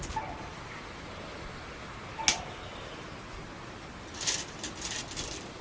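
Go stones clicking against a wooden board. A single sharp clack about two seconds in is the loudest sound, with a short ring. Clusters of lighter clicks come near the start and again around four and a half seconds in.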